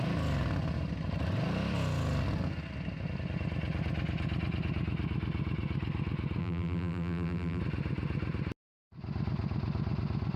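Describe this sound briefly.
Yamaha Stryker's 80 cubic inch V-twin idling through its stock exhaust with drilled baffles.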